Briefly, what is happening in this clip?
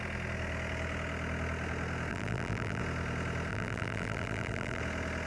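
Dieci MiniAgri 25.6 telehandler's diesel engine running steadily while its boom is lowered.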